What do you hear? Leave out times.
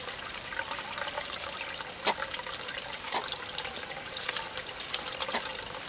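Steady trickling of running water, with irregular sharp clicks and crunches of hedgehogs chewing dry kibble.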